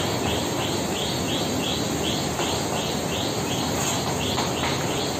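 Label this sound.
cricket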